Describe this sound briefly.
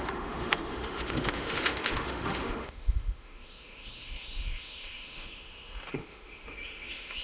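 Birds singing, with many short chirping phrases repeated over and over, along with scattered sharp clicks and knocks from the boat.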